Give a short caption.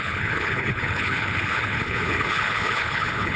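Loud, steady rush of freefall wind buffeting the microphone of a camera worn by a skydiver falling at terminal speed.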